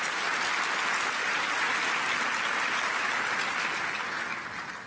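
Large audience applauding, dying away near the end.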